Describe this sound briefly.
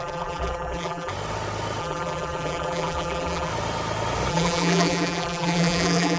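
Cummins 6BTAA-190, a 5.9-litre inline-six turbo diesel, running: idling.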